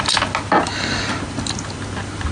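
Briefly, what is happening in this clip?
Small clicks, taps and scrapes of plastic parts being handled inside the opened housing of an Electrolux 502 upright vacuum cleaner.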